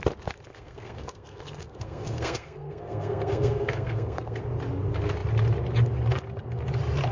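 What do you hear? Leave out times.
Camera handling noise as the camera is moved around a cardboard nest box: rubbing, clicks and knocks. A steady low rumble runs underneath.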